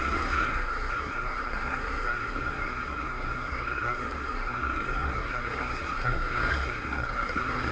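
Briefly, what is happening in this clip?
ATV engine running under way on a dirt trail, its pitch rising and easing several times with the throttle, over a steady high whine and a low rumble.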